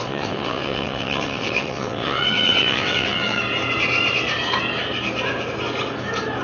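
Manual toothbrush scrubbing teeth: a faint, scratchy rubbing, a little louder around the middle.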